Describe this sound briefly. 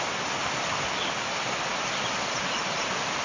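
Shallow river flowing over stones in a steady rush, with faint high chirps here and there.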